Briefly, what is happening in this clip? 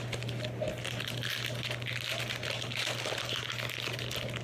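Glossy Donruss Optic trading cards being shuffled and slid against one another in the hands: a continuous run of quick rustles and small clicks over a steady low hum.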